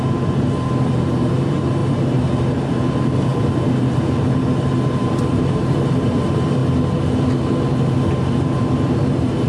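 Cabin noise of an ATR 72-500's twin Pratt & Whitney PW127 turboprops and propellers, heard from a seat beside the engine while the aircraft taxis. It is a loud, steady drone with a constant whine above it.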